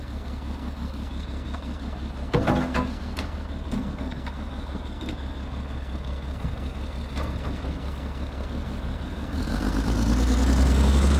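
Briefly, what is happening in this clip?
Condor garbage truck with a McNeilus Autoreach side-loading arm running at the curb.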